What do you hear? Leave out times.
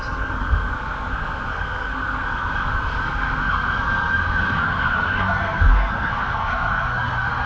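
Busy city street: a loud, steady siren-like wail over the rumble of traffic, with a couple of dull thumps.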